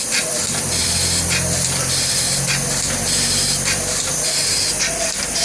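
Small sheet-fed offset printing press running: a steady mechanical hum under the air hiss of its sheet feeder, with a hissing stroke repeating roughly once a second as sheets are picked.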